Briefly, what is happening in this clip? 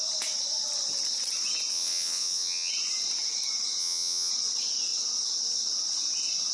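Insects droning in the forest in one steady, high-pitched note that never lets up.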